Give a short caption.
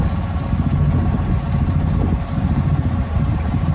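A sailboat's inboard engine running steadily as the boat motors out.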